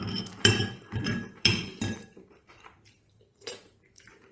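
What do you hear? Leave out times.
Metal fork and spoon clinking and scraping against a ceramic plate during eating, in irregular bursts with a few sharp, ringing clinks.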